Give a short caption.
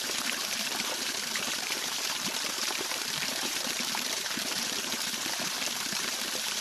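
Small waterfall pouring over a rock ledge: a steady, even rush of splashing water, bright and hissy, with no let-up.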